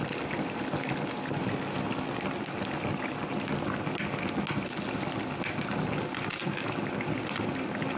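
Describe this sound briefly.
Chicken thighs and drumsticks sizzling in hot fat in a frying pan while flambéed brandy burns over them, with frequent sharp pops and spits.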